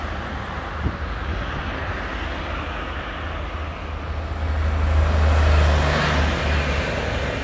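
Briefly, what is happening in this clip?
Road traffic passing: a steady roar of tyres and engines that swells and fades as vehicles go by.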